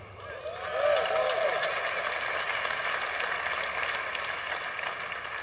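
Audience applause with a few cheers and a whoop about half a second in, heard faintly through a live-stream feed, tapering off over several seconds.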